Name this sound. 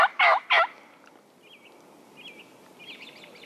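turkey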